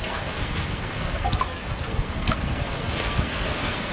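Wind buffeting the microphone over choppy, flowing water, a steady uneven rumble with a rushing wash on top.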